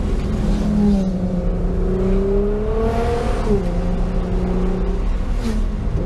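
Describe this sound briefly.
Nissan GT-R's twin-turbo V6 heard from inside the cabin, driven hard through tight curves. The revs climb and drop back sharply again and again as it accelerates and shifts, loud throughout.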